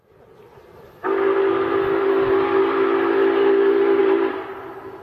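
Union Pacific 844 steam locomotive's chime whistle blowing one long blast of about three seconds, then a short blast near the end.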